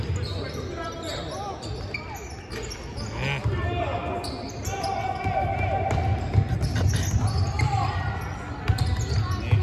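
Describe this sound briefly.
Basketball game sounds in a large gymnasium: a basketball bouncing on the hardwood court and sneakers squeaking in short, curling chirps, over indistinct voices of players and spectators.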